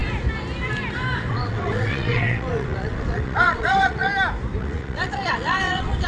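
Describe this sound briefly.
High-pitched shouts and chanted cheers from young players' voices on a baseball field.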